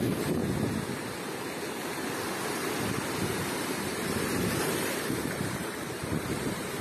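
Storm waves surging in and washing over a flat rock shelf, a continuous hiss of breaking foam and rushing water that swells at the start and again about four and a half seconds in. Wind buffets the microphone.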